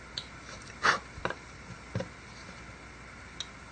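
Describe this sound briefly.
Chip carving knife cutting into wood: a scatter of short, faint ticks and scraping slices as small chips are cut free.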